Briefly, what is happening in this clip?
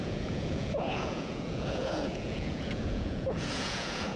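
Ocean swell surging and breaking into white water against the rocks of a sea cliff, with wind buffeting the microphone: a steady surf noise.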